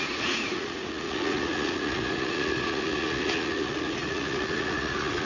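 Red Osterizer blender running steadily, its motor whirring as the blade churns frozen banana chunks and cream into banana ice cream.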